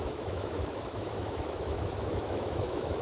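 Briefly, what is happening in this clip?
Ocean surf washing steadily onto the beach, with a low wind rumble on the microphone.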